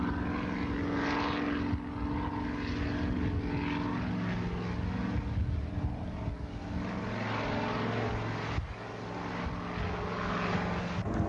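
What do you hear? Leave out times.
Racing powerboat engines running flat out as the boat planes past, a steady droning engine note over the rush of the hull and spray.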